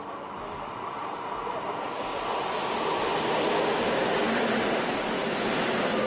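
Electric passenger train approaching and running past close along the platform: a rush of wheel and air noise that swells and turns loud about two and a half seconds in, with a faint steady whine over it.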